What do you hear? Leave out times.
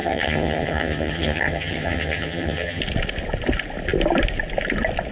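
Underwater ambience picked up by a submerged camera: a muffled, steady wash of water noise, dotted with many small scattered clicks and crackles.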